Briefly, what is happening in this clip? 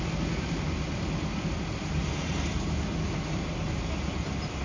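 Steady engine and road noise from a vehicle driving down a street, a continuous low hum with surrounding traffic.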